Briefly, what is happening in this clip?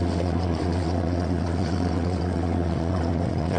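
Steady low drone of a boat's engine running.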